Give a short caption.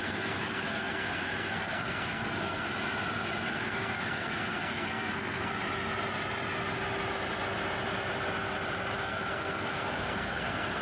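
World WD102PRO rice combine harvester running steadily as it cuts and threshes rice, with a high whine that wavers in pitch over its engine and machinery noise.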